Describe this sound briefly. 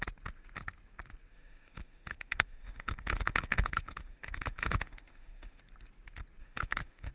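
Mountain bike ridden over a rough, stony quarry track: a continuous clatter and rattle of the bike and tyres over stones, with a steady low rumble of wind on the microphone.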